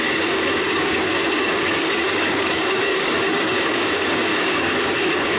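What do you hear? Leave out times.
Space Shuttle solid rocket booster burning during ascent, picked up by a camera mounted on the booster itself: a loud, steady, unbroken noise with a few constant tones running through it.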